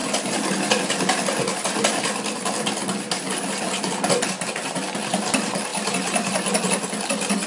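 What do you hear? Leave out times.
Wire whisk beating egg and sugar in a glass bowl until pale: fast, steady clicking and scraping of the wires against the glass.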